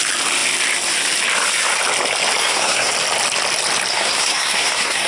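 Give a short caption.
Garden hose spraying a steady stream of water into a hole dug in loose soil, the water splashing and pooling in the hole as the soil soaks it up.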